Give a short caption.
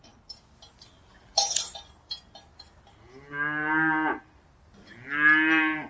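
Cattle mooing: about five long calls spread over most of the stretch, with a couple of sharp clinks between them.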